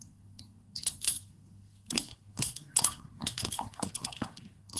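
Small clay pots knocking and clinking against a steel bowl as they are washed by hand in water: a quick, uneven run of sharp clinks starting about a second in.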